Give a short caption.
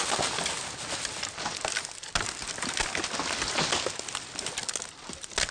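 Leafy tree branches and twigs scraping, cracking and snapping against the sailboat and the camera as the boat pushes into overhanging trees. It is a dense crackle with many sharp snaps.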